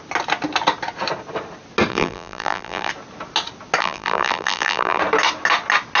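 A metal spoon scraping and tapping beetroot mash off a hand blender over the pot: a run of short clicks and taps, with a sharp double knock about two seconds in and quicker, busier tapping in the second half.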